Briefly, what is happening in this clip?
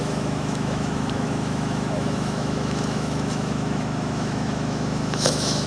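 A steady low motor hum runs throughout.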